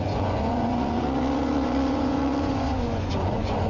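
Junkyard 5.3-litre LS V8 in a jet boat, running through 8-into-1 headers under way. The revs climb briefly, hold steady, then drop back about three seconds in, over the rush of water and wind.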